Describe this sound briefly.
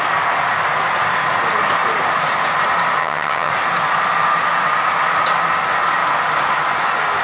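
HO-scale model freight cars rolling along the track.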